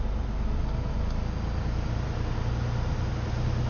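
Heavy truck's diesel engine running, heard from inside the cab as the truck moves off at low speed: a steady low drone that strengthens a little in the second half.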